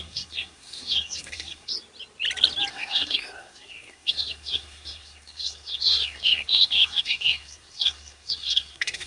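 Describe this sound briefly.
Common babbler nestlings begging.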